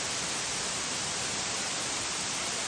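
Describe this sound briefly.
Waterfall plunging into its pool: a loud, steady rush of falling water with no let-up.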